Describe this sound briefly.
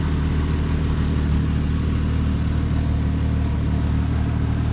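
1999 Jeep Wrangler Sahara's 4.0-litre inline-six idling steadily.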